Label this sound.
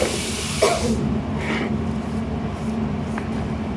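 water tap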